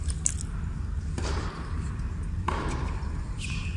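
Tennis rally: sharp pops of a racket striking the ball, over a steady low rumble of the arena.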